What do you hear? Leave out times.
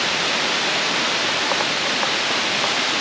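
Banyumala twin waterfalls rushing: a steady, even roar of falling water.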